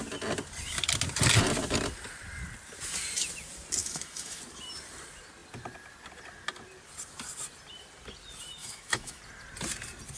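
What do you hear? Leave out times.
Scattered plastic clicks, knocks and rustles as a 1986 Peugeot 305's automatic gear selector and its plastic console trim are handled and worked loose.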